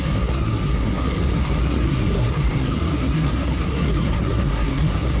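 Road noise inside a moving car's cabin: a steady low rumble of tyres and engine, with a faint steady high hum over it.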